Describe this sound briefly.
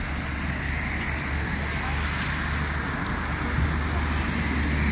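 Road traffic.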